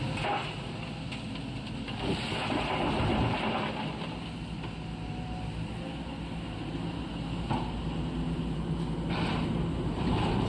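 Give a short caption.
SANY SY225 crawler excavator's diesel engine running steadily under hydraulic load as the bucket digs into broken rock, with rocks scraping and knocking against the bucket now and then.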